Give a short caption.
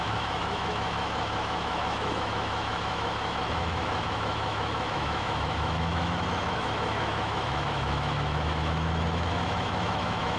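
A heavy truck's engine running.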